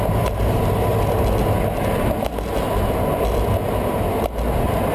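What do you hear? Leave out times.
Steady rumble of a bicycle rolling over the bridge sidewalk, picked up by a handlebar-mounted camera, with wind on the microphone and traffic passing on the roadway alongside. Frequent light knocks come through as the bike and camera jolt over the pavement.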